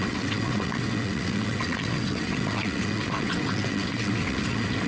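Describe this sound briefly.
A cat eating bonito flakes from a plastic bowl: many quick, irregular chewing and licking clicks and smacks.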